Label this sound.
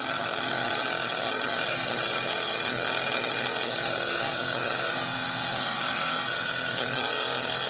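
trim saw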